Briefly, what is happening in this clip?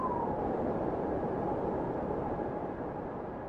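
Small quadcopter drone's motors and propellers running with a steady whine over a rushing noise.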